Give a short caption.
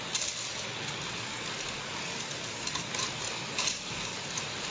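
Raw penne being stirred with a wooden spoon in a pot over high heat, frying with sausage and onion: a steady sizzle with scattered sharp clicks of dry pasta and spoon against the pot.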